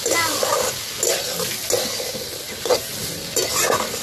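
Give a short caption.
Metal spatula stirring and scraping a potato, pea and chana dal curry in a metal kadai, with irregular clinks against the pan over a steady frying sizzle.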